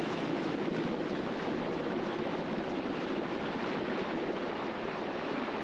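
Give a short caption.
Large helicopter flying low overhead.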